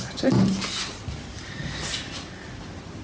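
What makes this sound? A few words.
ruler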